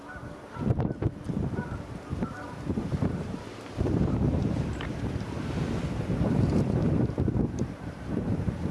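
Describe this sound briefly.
Distant rumble of an Air Canada Rouge Boeing 767-300ER's jet engines as it rolls along the runway, with gusty wind buffeting the microphone.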